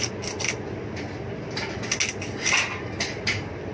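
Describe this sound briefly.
Scattered clicks, clinks and short rattles of kitchen things: a glass spice grinder, utensils and a ceramic bowl, while food is seasoned.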